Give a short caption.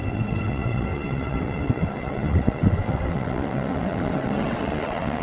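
Electric commuter train, a Y500-series EMU, pulling away from a station platform.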